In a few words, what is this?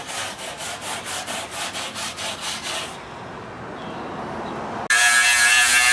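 angle grinder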